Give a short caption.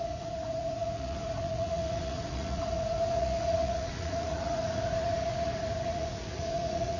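High-speed spindle of a Sugino MS2000VP CNC milling machine running with one steady whining tone, over a low machine rumble.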